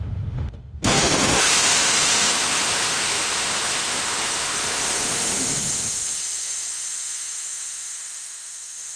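Pressurized nitrogen rushing out of an air-conditioner line set through a ball valve opened full on the service port, purging the line. A loud hiss starts suddenly about half a second in and slowly fades as the pressure drops.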